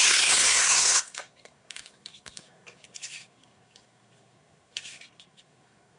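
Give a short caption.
Patterned paper being torn along a deckle-edge tear ruler, in three long rips with light paper rustles between them.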